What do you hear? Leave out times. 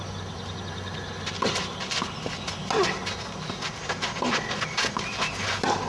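Tennis rally: sharp racket strikes on the ball with fainter bounces and footsteps on clay between them.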